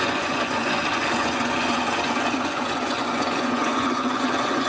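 Hamilton Beach blender motor running steadily at low speed, blending chopped dark chocolate as hot cream is poured in through the lid opening.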